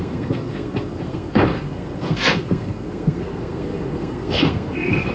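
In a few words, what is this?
train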